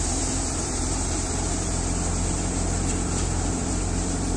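Multi-crop thresher running steadily under load, a continuous even mechanical drone with a constant low hum, as it threshes freshly cut, still-green crop.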